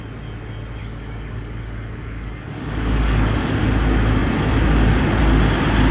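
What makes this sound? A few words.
train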